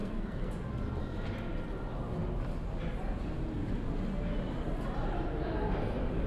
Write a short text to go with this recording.
inside the shopping mall opernpassagen, soundmap nrw - social ambiences and topographic field recordings